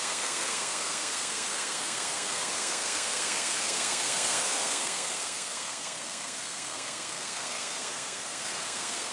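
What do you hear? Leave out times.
Ocean surf breaking and washing up a sandy beach: a steady, loud hiss of water and foam that swells and fades in slow surges as each wave comes in.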